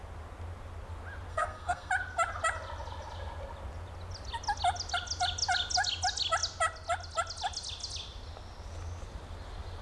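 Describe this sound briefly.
Turkey calling.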